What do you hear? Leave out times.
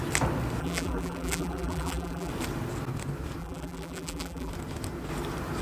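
A plastic twist-up lip balm tube handled in gloved fingers: a few sharp, scattered plastic clicks and taps as the stick is turned and twisted up, over a steady background hiss.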